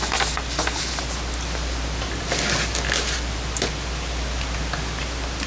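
Handling noise as a handheld ultrasound scanner is lifted out of its foam-lined aluminium carrying case and set down on a table: several light knocks and clicks in the first second, a rustle midway and one more knock a little later. A steady low hum runs underneath.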